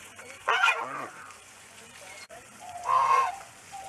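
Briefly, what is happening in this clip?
African goose, a domestic breed descended from the swan goose, honking loudly.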